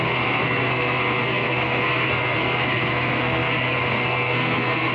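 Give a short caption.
Steady drone of water-treatment plant machinery running: a low hum with a few steady higher tones over an even rushing noise, unchanging.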